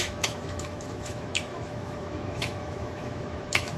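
Close-miked mouth sounds of eating fried chicken: a short, loud noise just after the start, then four sharp smacking clicks about a second apart.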